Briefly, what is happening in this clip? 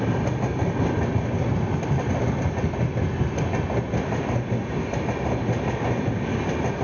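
Passenger express train of coaches passing close by, a steady loud rumble of wheels on rails with short irregular clicks from the wheels over the rail joints.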